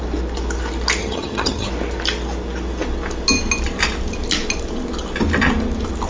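Soft eating sounds: chewing battered deep-fried seafood, with wet, sticky handling as a piece is dipped by hand into a glass bowl of sauce. A few light clicks against the glass about three and a half seconds in, over a low steady hum.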